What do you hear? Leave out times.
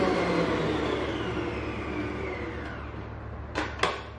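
Stand mixer whipping buttercream in a stainless steel bowl.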